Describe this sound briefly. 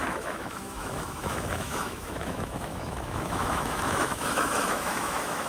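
Snowboard sliding down a snowy trail, its base and edges hissing and scraping through the snow in swells as it turns, with wind rushing over the microphone.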